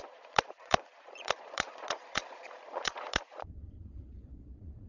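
Hammer striking a steel punch on a small copper flower blank resting on a steel bench block, stamping dot texture into it: about a dozen sharp metallic taps, roughly three a second, that stop about three seconds in.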